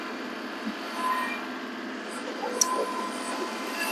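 Kubota compact tractor's diesel engine running steadily as it turns and pulls a grading scraper back along a gravel driveway, with one sharp click partway through.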